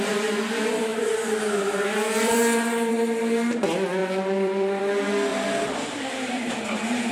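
Peugeot 208 rally car engine running hard at high revs. Its pitch climbs for about three seconds, drops sharply about three and a half seconds in, then holds and sinks slowly near the end.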